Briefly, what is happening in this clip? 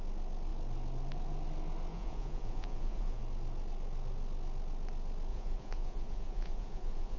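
Vehicle engine idling with a steady low hum and rumble, with faint, irregular clicks through it.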